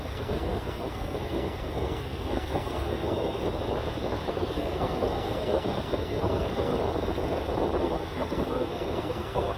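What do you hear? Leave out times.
Wind buffeting a phone microphone on a moving motorbike, in uneven gusts over the low rumble of the motorbike running along the road.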